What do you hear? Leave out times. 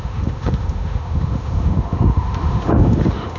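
Four-wheel pedal car rolling over pavement.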